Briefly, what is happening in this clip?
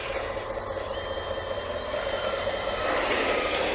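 1/14 scale hydraulic RC wheel loader working: a steady whine from its electric hydraulic pump and drive motors.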